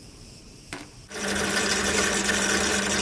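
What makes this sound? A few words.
drill press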